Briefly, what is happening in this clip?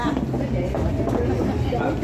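Indistinct voices of people talking in a hall.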